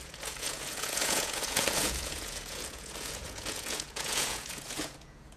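Thin clear plastic bag crinkling and rustling as it is handled and opened by hand to get at a folded T-shirt inside. The crinkling stops about five seconds in.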